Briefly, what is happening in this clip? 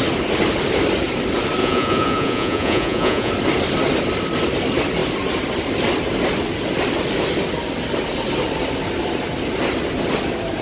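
R160 subway train with Siemens propulsion pulling into the station and rolling along the platform.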